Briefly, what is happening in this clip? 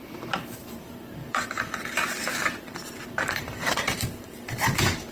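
Fixed-blade knife and its Kydex sheath handled and the blade slid into the sheath: scraping and rubbing of plastic with sharp clicks and knocks.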